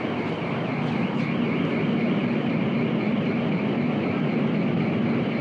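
Steady running noise of an automated people-mover tram heard from inside the car: a continuous low hum and rush with a faint wavering whine above it.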